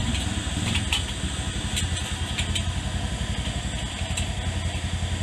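An engine idling with a low, even pulse. A few light clicks of metal cookware being handled are heard over it.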